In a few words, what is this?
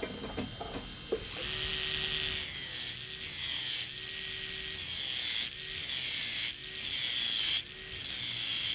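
cutting disc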